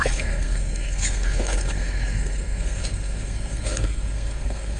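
A small knife scoring the skin of a ripe papaya: faint, scattered short clicks and scrapes, the sharpest about four seconds in.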